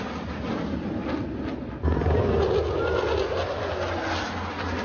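Jet fighter engine noise during an airshow flying display. About one and a half seconds in, the sound jumps abruptly louder and deeper, and a faint tone then slides slowly down in pitch as the jet passes.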